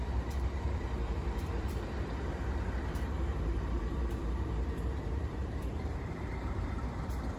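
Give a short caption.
Freight train with diesel locomotives and tank cars passing close by: a loud, steady, heavy rumble of engines and rolling wheels.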